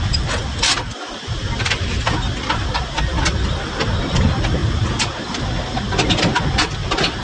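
Scattered light metallic clinks and taps as steel tubes and clamps are handled and set down on a perforated steel fixture table, over a steady low workshop rumble.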